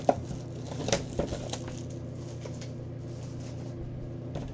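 Light clicks and rustles of a trading-card box being opened and handled by hand, a few in the first couple of seconds and again near the end, over a faint steady low hum.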